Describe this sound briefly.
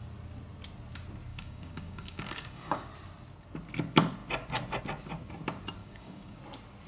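Small repair tools clicking and tapping on an opened smartphone's internals: a plastic spudger prying at connectors and a precision screwdriver working mainboard screws. Single sharp clicks are scattered throughout.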